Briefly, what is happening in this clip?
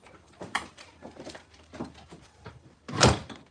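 Irregular knocks, thumps and rubbing from a phone being carried pressed against a shirt.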